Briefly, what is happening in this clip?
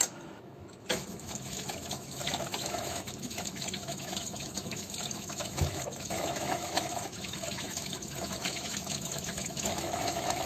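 Kitchen tap running into a steel sink while hands rinse under the stream.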